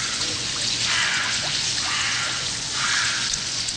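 Running water, trickling and splashing, swelling and easing a few times.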